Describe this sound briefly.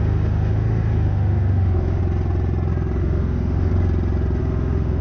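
Axis 700 UTV engine running hard under heavy load in low range, pulling a trailer of about 1,200 pounds of oak logs up a steep hill. The engine note is steady, with a few brief dips and surges in level as the load and throttle change.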